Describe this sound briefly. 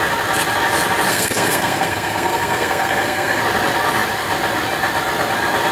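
Tarot cards being laid out on a desk.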